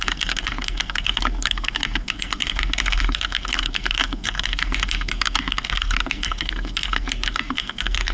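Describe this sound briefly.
Fast, continuous typing on a custom mechanical keyboard built with lubed Cherry Retooled Black linear switches on an aluminium plate, with NCR dye-sub keycaps.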